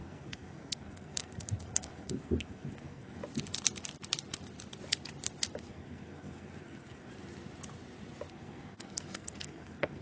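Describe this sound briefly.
Small plastic packets crinkling and glitter and snowflake sequins pattering onto slime, in scattered clusters of sharp little crackles and clicks.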